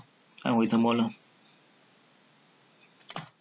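Computer keyboard keystrokes: a quick cluster of key presses at the start and one sharp press near the end, as Enter is pressed to accept the blank MySQL root-password prompt. A brief voiced sound comes about half a second in.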